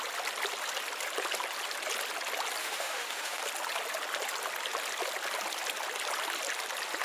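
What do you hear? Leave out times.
Stream water flowing steadily over stones, a continuous even rushing and splashing.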